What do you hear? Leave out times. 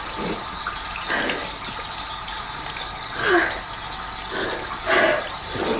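Water running from a tap into a bathroom basin, with irregular splashes as water is scooped in cupped hands and splashed onto the face.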